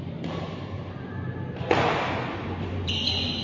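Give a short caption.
Badminton rally: racket strikes on the shuttlecock.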